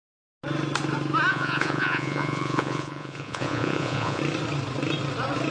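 Sound cuts in suddenly about half a second in: voices with short high rising-and-falling cries over a steady low hum.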